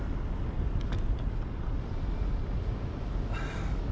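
Steady low rumble of wind and open-water harbour ambience around a kayak, with a couple of faint clicks about a second in and a brief hiss near the end.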